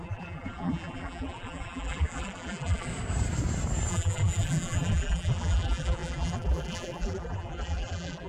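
Wemotec 100 mm electric ducted fan of a Black Horse Viper XL model jet in flight: a high whine that grows louder as the jet passes close by about three and a half to four and a half seconds in, its pitch falling as it goes past, then fading.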